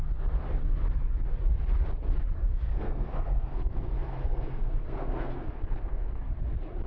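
Lockheed C-130H Hercules's four Allison T56 turboprops droning as the plane flies past low, with a steady propeller hum that ends about five and a half seconds in. Heavy wind rumble on the microphone lies under it.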